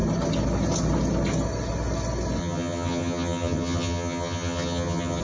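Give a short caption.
Kitchen tap running into the sink while hands are washed under the stream.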